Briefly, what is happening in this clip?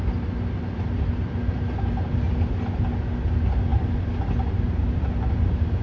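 LA Metro AnsaldoBreda P2550 light rail train rolling past on its elevated track, a steady rumble of wheels on rail over a constant low hum.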